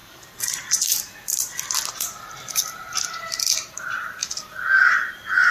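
A crow cawing three times in the second half, hoarse calls about half a second each. Before the calls come scattered sharp clicks and crackles.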